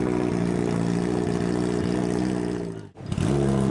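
Honda CBR1000RR inline-four motorcycle engine running steadily near idle on its first start after a rebuild with handmade piston rings. The sound breaks off sharply for a moment about three seconds in, then the engine is heard running again.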